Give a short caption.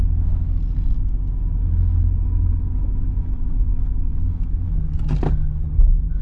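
Jeep Wrangler running and driving on dirt, a steady low engine and drivetrain rumble heard inside the cabin.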